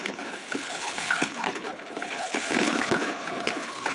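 Fireworks display: about eight sharp, irregularly spaced bangs from bursting shells over a continuous crackle of stars.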